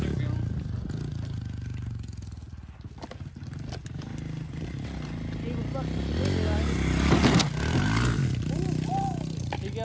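Small pit bike engine running and revving as the bike is ridden around, fading for a few seconds then building again to its loudest about seven and a half seconds in.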